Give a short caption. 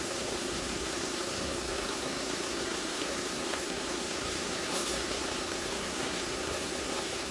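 Mushrooms, onion and scallions sizzling steadily in a frying pan as they are stirred with tongs, over a steady hum.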